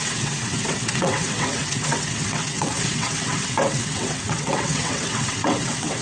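Chopped onion, green chilli and carrot sizzling in hot coconut oil as they are stirred and sautéed in a nonstick saucepan with a silicone spatula. A steady sizzle runs throughout, with a few soft knocks and scrapes of the spatula against the pan.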